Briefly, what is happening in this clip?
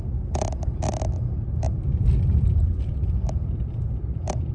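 Steady low road-and-engine rumble of a moving vehicle, heard inside the cab.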